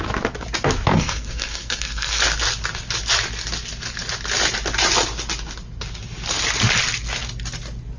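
Plastic card-pack wrapper crinkling and tearing as a small trading-card box is opened and the cards handled, with a couple of sharp knocks about half a second in.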